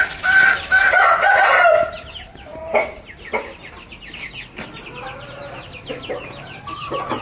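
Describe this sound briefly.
Chickens in a poultry shed.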